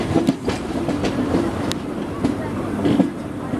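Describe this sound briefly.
Express train coaches running at speed, heard from an open window alongside the coach: a steady rumble of steel wheels on rails, with a few sharp clacks as the wheels cross rail joints.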